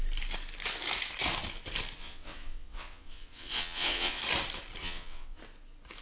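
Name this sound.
foil wrapper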